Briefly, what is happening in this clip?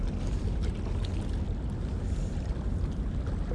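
Steady wind rumble on the microphone over the wash of choppy water against the rocks of a breakwater.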